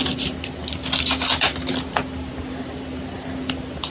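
Scissors snipping open a plastic noodle-sauce sachet: a few short, crisp cuts, the loudest cluster about one and a half seconds in.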